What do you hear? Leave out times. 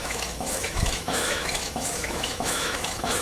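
Öhlins front fork leg being worked by hand as a test of the rebuild, the fresh fork oil inside swishing and hissing in a run of short strokes.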